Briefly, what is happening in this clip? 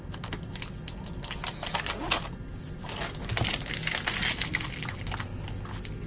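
A Topps Heritage baseball card pack wrapper crinkling and crackling as it is torn open by hand.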